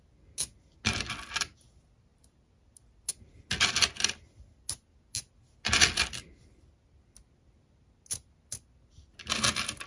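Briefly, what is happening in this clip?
Small magnetic ferrite pebbles clicking and clacking against each other as they are handled, picked up in clusters and snapped together. Short rattling bursts of clicks come at irregular intervals, with single clicks between.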